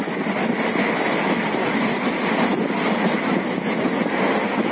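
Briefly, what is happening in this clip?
Steady running noise of a moving passenger train, wheels on the rails with rushing air.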